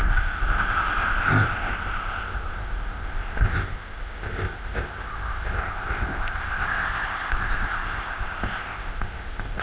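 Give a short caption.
Wind rushing over the camera's microphone in paraglider flight.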